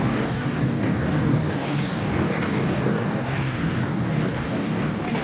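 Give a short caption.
Loud, steady outdoor stadium ambience: an even wash of noise with indistinct voices mixed in.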